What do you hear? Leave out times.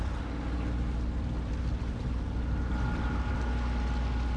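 Sailboat's inboard diesel engine running steadily while motor-sailing in a calm, a deep constant hum over wash and wind noise.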